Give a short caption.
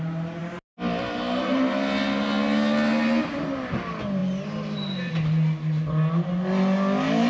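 Historic saloon race car engines revving hard up a hillclimb, the pitch repeatedly climbing and dropping back as the driver shifts gears.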